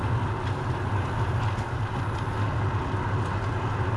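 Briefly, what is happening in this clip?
Steady low rumble of wind and road noise on a GoPro's microphone during a bicycle ride.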